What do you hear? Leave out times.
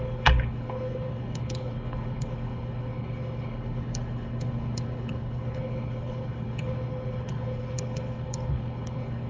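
Irregular computer mouse clicks, single and in small clusters, over a steady low hum.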